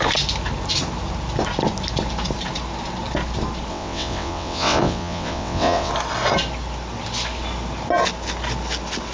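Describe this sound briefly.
Kitchen handling sounds: liquid poured into a glass, and scattered clinks and knocks of dishes on a counter.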